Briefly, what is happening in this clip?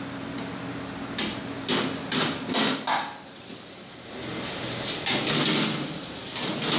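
Metal ladle clanging and scraping against a steel wok as fried rice is tossed over a gas burner, in irregular bursts of knocks, with a steady low hum underneath.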